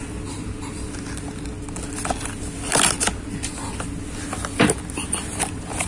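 Plastic-wrapped sticker packs being handled in a cardboard box: soft rustling and small clicks, with two short, sharper rustles about two and a half and four and a half seconds in, the first the loudest.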